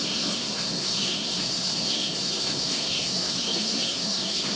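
Paintbrush stroking paint across a particle-board tabletop: soft swishes about once a second over a steady hiss and a low hum.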